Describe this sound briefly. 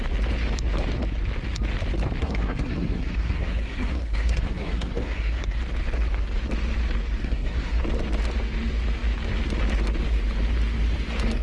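Wind buffeting the action camera's microphone over the crunch and rattle of a mountain bike's knobby tyres rolling across loose rocky desert trail.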